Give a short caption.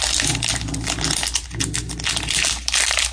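Trading card pack wrapper being crinkled and torn open by hand, a dense, irregular crackle.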